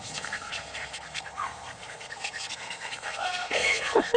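Several small terriers panting as they scramble after a toy, a quick, rhythmic breathing sound, then three short, sharp yips in quick succession near the end.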